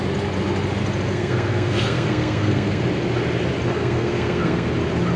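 A steady low machine hum with a faint click about two seconds in.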